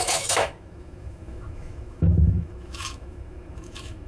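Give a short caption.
Metal spoon scraping seeds and pulp out of a halved squash and knocking against a wooden cutting board, in scattered short scrapes and clinks.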